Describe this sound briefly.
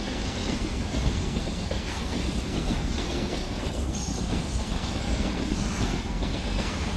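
Loaded container wagons of a freight train rolling past over a concrete railway bridge: a loud, steady rumble of steel wheels on the rails.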